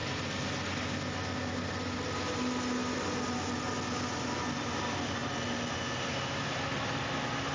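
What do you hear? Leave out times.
Diesel-electric freight locomotives, the distributed-power units pushing a loaded BNSF coal train, passing under power: a steady engine drone with several held whining tones over the rumble of the train rolling on the rails.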